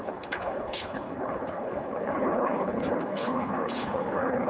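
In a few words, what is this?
diesel locomotive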